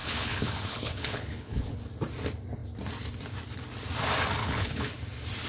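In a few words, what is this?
sponge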